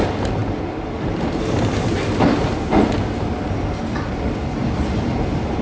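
Mizuma Railway 1000-series electric train running, heard from inside the car: a steady rumble with the wheels clacking over rail joints in pairs, loudest about two and a half seconds in.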